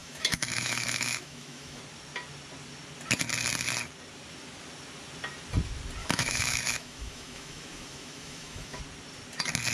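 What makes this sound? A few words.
welder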